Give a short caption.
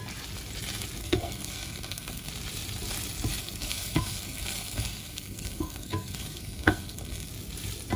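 Green beans sizzling in hot oil in a nonstick frying pan as they are stir-fried, with a spatula clicking and scraping against the pan.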